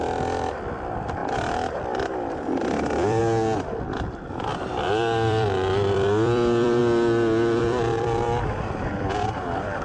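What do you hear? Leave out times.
Small two-stroke engine of a KTM 50 children's dirt bike revving up and down over and over as it is ridden, its pitch rising and falling with each twist of the throttle.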